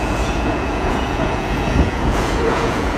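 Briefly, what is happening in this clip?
An R142 subway train pulls out and accelerates past on the adjacent track, a steady rolling rumble that grows louder as it picks up speed.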